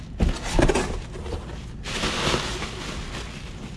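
Plastic air-pillow packing crinkling and rustling as it is pulled about inside a cardboard box, with a few sharp crackles in the first second and a longer rustle between about two and three seconds in.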